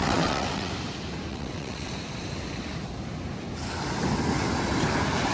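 Ocean surf washing onto a sandy beach, with wind on the microphone; the wash swells about four seconds in.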